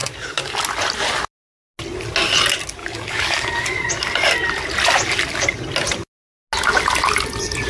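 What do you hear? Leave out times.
Hands swishing and squeezing chopped mustard greens in a steel bowl of water, with uneven splashing and dripping.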